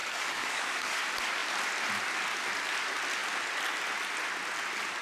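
Large audience applauding steadily in a big hall, a dense wash of clapping that eases slightly near the end.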